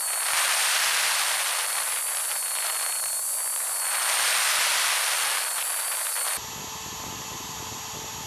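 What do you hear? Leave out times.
Router spindle of a Mostly Printed CNC milling steel plate with a two-flute up-cut end mill.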